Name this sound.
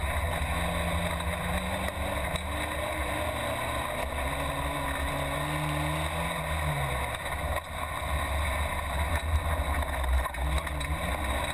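car engine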